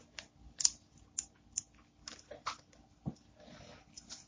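Sheet of sticker paper handled and bent by small hands, giving faint, irregular paper crinkles and small crackles.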